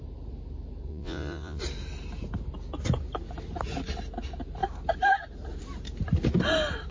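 Low hum inside a parked car, with scattered clicks and handling noises and a sharp knock about five seconds in; the hum cuts off suddenly about six and a half seconds in.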